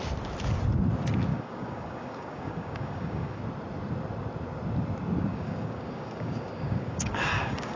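Outdoor background ambience: a steady hiss with wind buffeting the microphone and a low rumble underneath. A short sharp noise comes near the end.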